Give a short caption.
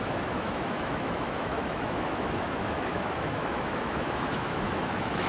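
Mountain creek rushing over rocks and small cascades, a steady rush of water.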